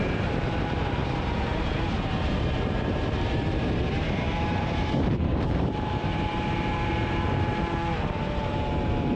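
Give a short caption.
Two-stroke moped engine running hard at high revs on a race track, its pitch held fairly steady.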